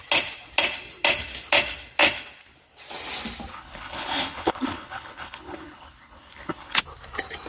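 Hammer driving nails into wood, sharp ringing blows about two a second; five blows, then it stops a little over two seconds in. After that comes a few seconds of quieter, breathy hiss with a few light knocks.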